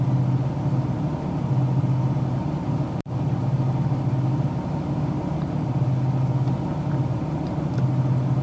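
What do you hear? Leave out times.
A car driving at highway speed, its steady engine and road noise heard from inside the cabin.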